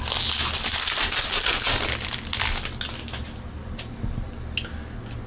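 Foil wrapper of a pack of baseball cards being torn open and crinkled: a dense crackle for about three seconds with two sharper rips near the middle, then a few faint clicks.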